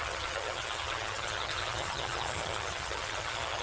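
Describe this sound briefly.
Steady rush of flowing stream water.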